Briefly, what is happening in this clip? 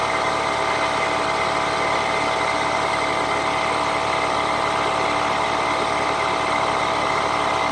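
2016 Carrier 25HCE4 heat pump outdoor unit running, its condenser fan spinning: a steady whirring hum with several steady tones.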